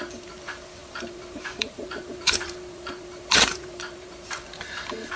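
Small metal clicks and rattles of a metal oil match being handled, its wick rod and key-ring chain clinking against the body. Two sharper clacks about a second apart in the middle, the second the loudest.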